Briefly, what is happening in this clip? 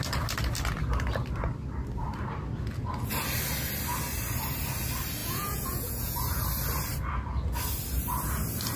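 Aerosol spray can of primer being sprayed onto a motorcycle spoke rim: the can's mixing ball rattling as it is shaken.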